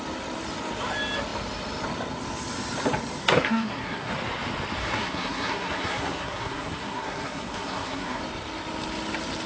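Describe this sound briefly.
Mahindra SX90 backhoe loader's diesel engine running under load, its pitch wavering as the hydraulics swing and dig with the backhoe arm, with a few sharp knocks of the bucket and gravel.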